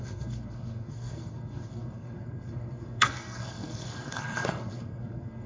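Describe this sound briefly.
Metal bench scraper sliding and scraping on a granite countertop as it scoops under a round of sourdough dough to shape it.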